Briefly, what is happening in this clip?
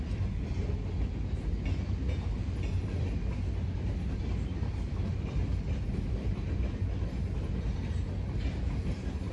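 Freight train cars rolling by with a steady rumble and wheels clacking over rail joints, the sound slowly fading as the train pulls away.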